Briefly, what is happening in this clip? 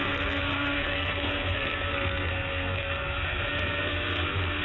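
Motorcycle engine running hard at track speed under a loud, steady rush of wind noise over the microphone. The engine note climbs slowly and several times dips sharply and picks up again as the rider works the throttle and gears.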